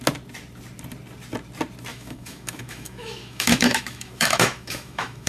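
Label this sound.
screwdriver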